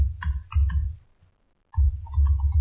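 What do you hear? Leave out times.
Computer keyboard typing.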